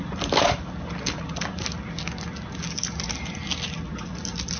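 A single sharp knock on a wooden tabletop about half a second in, as a cardboard toy box is set down, followed by faint crinkling and small clicks of peeled-off packing tape being rolled up between fingers.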